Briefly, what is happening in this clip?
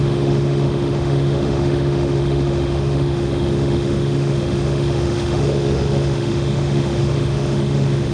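SeaMax light amphibian's engine and propeller running steadily, heard from the cockpit.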